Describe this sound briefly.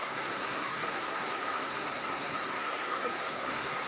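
Waterfall and the white-water rapids of its rocky stream: a steady, even rush of falling and churning water.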